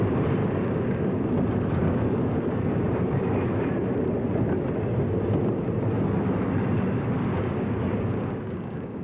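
Steady rumble of a steam-hauled freight train rolling past, dropping a little in level near the end.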